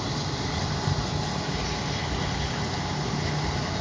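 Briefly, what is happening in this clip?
Wirtgen asphalt cold milling machine at work, its diesel engine and cutting drum making a steady mechanical drone as it grinds off the road surface and conveys the millings into a truck.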